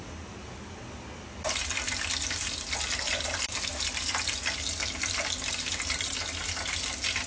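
Hot oil sizzling and crackling as battered squid rings deep-fry, setting in sharply about one and a half seconds in over a steady low hum. The crackle and hum cut off together just before the end.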